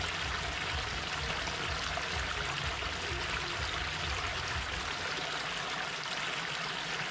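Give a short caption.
Small waterfall splashing steadily over rocks into a shallow stream pool, a constant rushing and spattering of water.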